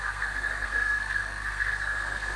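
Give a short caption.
Room tone: a steady low hum with a constant faint high-pitched whine, and no other sound.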